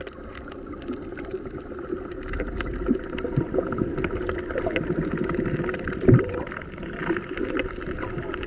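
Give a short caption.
Fishing boat's engine running steadily, with a few scattered knocks.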